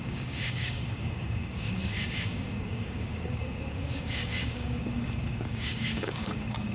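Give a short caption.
Night insects calling.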